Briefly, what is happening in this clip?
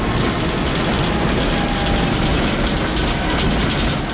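Interior running noise of a Leyland Olympian double-decker bus, its Cummins LT10 diesel engine and ZF Ecomat automatic gearbox heard from inside the passenger saloon.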